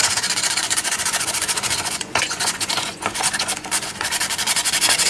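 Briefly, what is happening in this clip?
A sponge and hands scrubbing a wet rifle body in a basin of water: a steady scratchy rubbing that stops briefly a few times.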